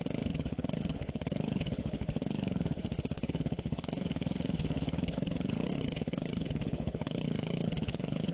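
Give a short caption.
KTM LC4 620's single-cylinder four-stroke engine running hard as the bike is ridden off-road, its pitch rising and falling with the throttle.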